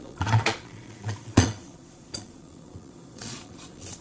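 A handful of sharp clinks and knocks from a metal spoon and a kitchen knife being set down on a countertop and a wooden cutting board. The loudest knock comes about one and a half seconds in.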